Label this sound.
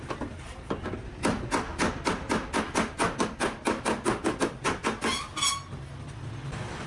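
slide hammer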